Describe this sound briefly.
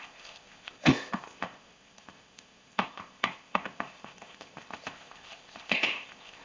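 Spatula and spoon knocking and scraping against a Pyrex glass mixing bowl while batter is stirred: irregular clicks and taps, a few of them leaving a brief ring from the glass.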